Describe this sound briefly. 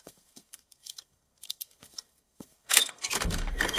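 A metal latch and bolt on old wooden double doors clicking and knocking as they are worked by hand.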